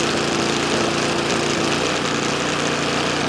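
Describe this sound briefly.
Snow blower's 208cc single-cylinder engine, the standard non-quiet model: the engine sound drops off, there is a short gap.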